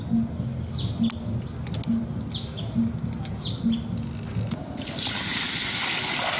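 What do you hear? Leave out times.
Water poured from above into a metal pot of raw rice to wash it.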